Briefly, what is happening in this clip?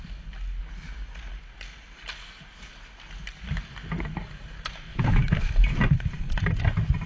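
Ice hockey play heard from the goal crease: skate blades scraping the ice, sticks and puck clacking, and the goalie's gear rustling.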